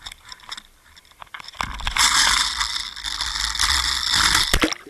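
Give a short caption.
Rushing, scraping noise on a Savage Gear Water Wolf line camera's microphone as the camera is swung through the air.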